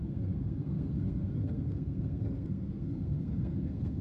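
Steady low rumble and rush inside the cabin of a Boeing 777-300ER climbing after take-off: its GE90 jet engines and the airflow over the fuselage.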